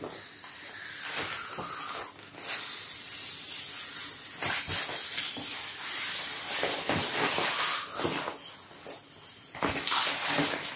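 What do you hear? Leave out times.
Breath blown by mouth into the valve of an inflatable vinyl paddling pool: puffs of air with a hiss.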